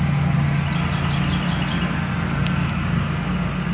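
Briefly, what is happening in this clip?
Steady low hum of a running motor or engine, even in level throughout.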